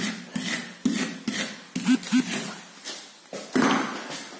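A steel trowel spreading and scraping gypsum plaster across a wall in quick repeated strokes, about two a second. Two louder strokes come a couple of seconds in and another near the end.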